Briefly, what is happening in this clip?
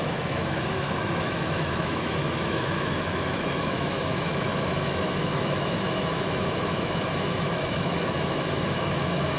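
Diesel-fired Riello oil burner running with a steady roar from its fan and flame.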